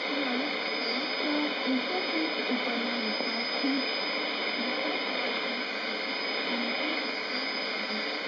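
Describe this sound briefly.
Trans World Radio shortwave broadcast on 11635 kHz heard through a communications receiver: a voice sunk in steady hiss and static, with a thin steady high whistle.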